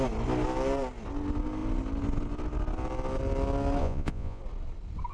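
Bajaj Pulsar 220 motorcycle's single-cylinder engine accelerating: its pitch climbs quickly, drops once as it shifts up, then rises slowly for a few seconds before the throttle closes, with wind rush on the microphone. A sharp click sounds just after the engine note drops away.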